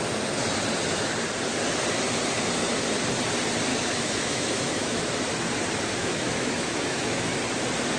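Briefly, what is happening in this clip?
Steady rushing of a fast, turbulent stream flowing over rocks.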